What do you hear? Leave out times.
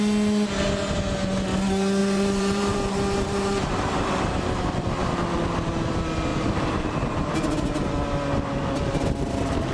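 Dirt bike engine accelerating hard up through the gears.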